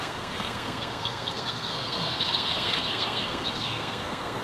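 Steady outdoor background hiss with a small bird singing a run of short, high chirps through the middle.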